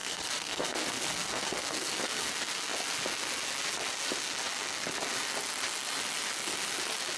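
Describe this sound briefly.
Fireworks going off continuously: a dense, steady crackle with scattered louder bangs.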